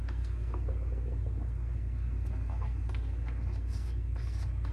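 A person taking a drink, with faint scattered small clicks and swallowing sounds over a steady low electrical hum.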